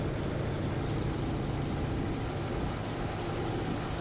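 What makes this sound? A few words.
truck engine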